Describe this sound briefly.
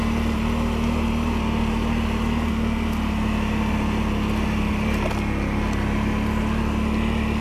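ATV engine running steadily while riding along a trail.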